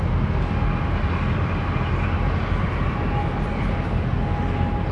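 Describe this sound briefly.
Steady low rumble of a large cargo ship and its harbour tug passing close by under way, mixed with wind buffeting the microphone.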